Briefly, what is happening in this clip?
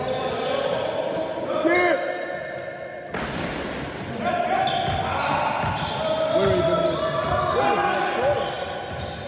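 Basketball game in a large, echoing sports hall: the ball bouncing on the wooden court over and over, sneakers squeaking, and indistinct shouts from the players.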